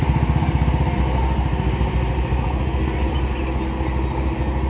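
Motorcycle engine running at low revs as the bike crawls through deep snow, fading a little as it pulls away.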